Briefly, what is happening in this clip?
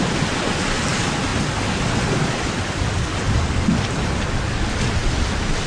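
Wind blowing: a steady rushing noise with irregular low rumbles and buffeting.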